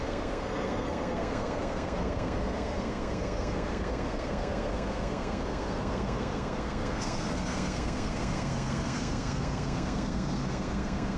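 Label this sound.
steam locomotive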